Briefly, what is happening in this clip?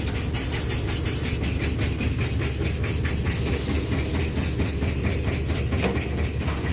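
Lube truck's engine running with a steady low hum.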